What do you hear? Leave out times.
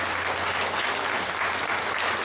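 Audience applauding: dense, steady clapping that starts suddenly and keeps on at an even level.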